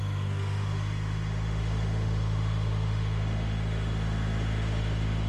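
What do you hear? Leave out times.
Engine of an 83HD+ Arbor Pro spider lift running steadily.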